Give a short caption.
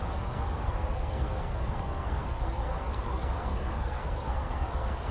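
Wind buffeting the microphone as a steady low rumble.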